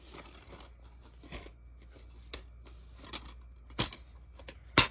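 Plastic DVD cases being handled and one snapped open: scattered light clicks and taps, with two sharper snaps about three and a half and four and a half seconds in.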